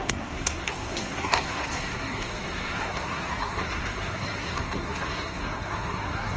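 Supermarket ambience: a steady background hum with a few sharp clicks and clatters in the first couple of seconds. The low hum grows a little louder near the end.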